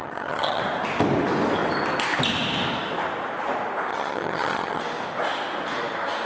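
Table tennis ball clicking sharply off the bats and table in a rally early on, then scattered lighter ball clicks, in a large gym hall.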